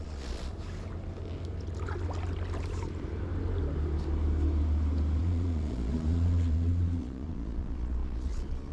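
Wind buffeting the camera's microphone: a steady low rumble that grows louder through the middle and eases near the end.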